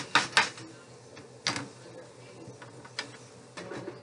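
A cooking utensil knocking against a frying pan of sautéing vegetables on the stove: four quick knocks in the first second, another just under two seconds in, then a few lighter taps, over a steady low hum.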